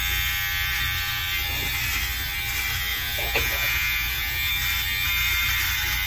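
Electric razor buzzing steadily as it is run over a bald scalp, touching up patches of stubble.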